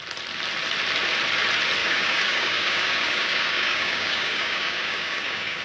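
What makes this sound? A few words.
crowd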